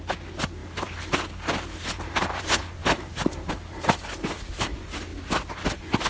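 Footsteps on dry, stony desert dirt and gravel: a steady run of short crunching scuffs, about three a second, at a walking pace.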